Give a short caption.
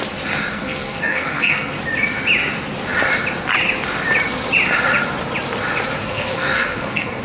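Forest insects droning steadily on one high pitch.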